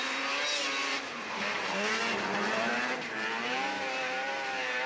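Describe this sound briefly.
Lynx racing snowmobile's two-stroke engine revving up and down at race speed.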